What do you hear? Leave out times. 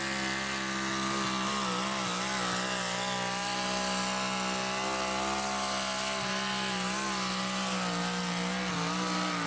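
Four-wheel-drive pickup truck engine held at high revs under load while pulling a weight-transfer sled. The pitch stays nearly level with a slight waver.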